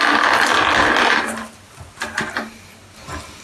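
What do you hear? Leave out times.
Bleed key clicking into a central-heating radiator's bleed valve.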